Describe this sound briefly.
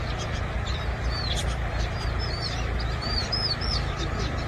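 Vinous-throated parrotbills calling: runs of short, high, arched chirps repeated in quick series.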